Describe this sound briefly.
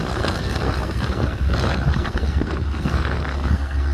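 Engine of a large four-wheel-drive packing tractor running under load as it pushes and packs chopped triticale silage on a bunker pile.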